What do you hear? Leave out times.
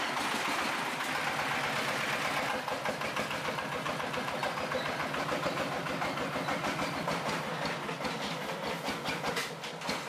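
Brush cutter engine running steadily at high speed, with a fast buzzing pulse.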